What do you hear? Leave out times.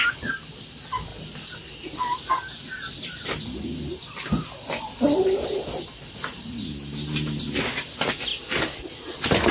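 Chickens clucking now and then, with a few high bird chirps and scattered sharp knocks.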